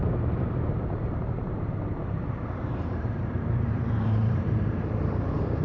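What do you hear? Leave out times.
Triumph Rocket III Classic's 2.3-litre three-cylinder engine running under way at low road speed, heard from the rider's seat.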